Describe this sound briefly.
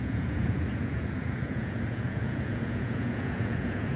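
City road traffic at a multi-lane intersection.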